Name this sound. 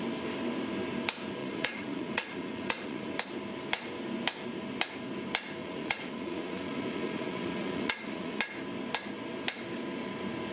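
hammer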